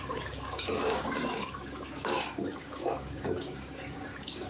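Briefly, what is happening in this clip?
A metal ladle stirring washed rice into hot mutton gravy in a large metal pot: liquid sloshing, with a few short scrapes and clinks of the ladle against the pot.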